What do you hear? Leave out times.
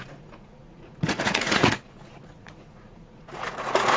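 Paper fast-food wrappers and a paper bag crinkling in several bursts as food is handled.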